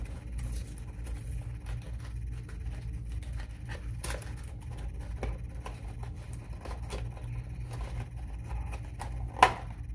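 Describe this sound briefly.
Handling noise from a cardboard snack package being turned over and examined: scattered small clicks, taps and scrapes.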